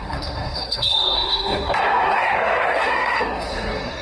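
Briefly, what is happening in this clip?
A basketball game in a large hall: a ball bouncing on the wooden court and players' feet, with players' voices calling out in short spells, all echoing.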